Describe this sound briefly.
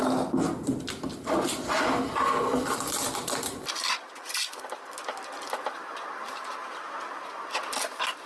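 Hands working over a wooden bench, masking a board with tape and plastic film: scattered clicks and knocks of tools and materials handled and set down, with intermittent rustling of tape and plastic.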